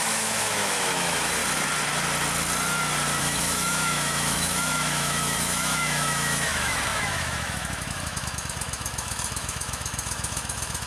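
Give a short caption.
Engine of a Gravely 260 Z zero-turn mower running steadily as the mower drives.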